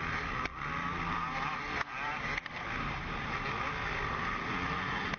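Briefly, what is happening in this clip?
Motocross bikes racing in a pack: the dirt bike engine nearest the camera revs up and down hard under acceleration, with other dirt bike engines around it. The loudness dips briefly a few times.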